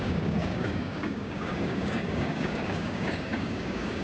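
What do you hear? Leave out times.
Freight train cars rolling past at steady speed, the wheels clacking rhythmically over the rail under a continuous rumble.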